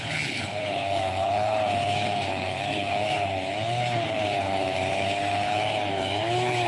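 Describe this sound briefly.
Backpack brush cutter's small petrol engine running at high speed while cutting grass, its pitch wavering up and down continually as the cutting head is swung through the grass.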